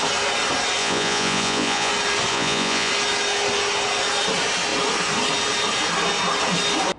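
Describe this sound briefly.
Cordless battery vacuum, running on the same battery pack as power tools, running steadily with a faint steady hum over a loud airflow rush.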